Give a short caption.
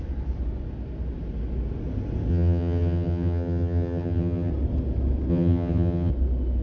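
A car driving through town, heard from inside the cabin: a steady low engine rumble and road noise.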